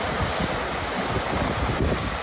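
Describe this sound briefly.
Dog Creek Falls, a 33-foot horsetail waterfall, rushing steadily, with a few brief low buffets of wind on the microphone.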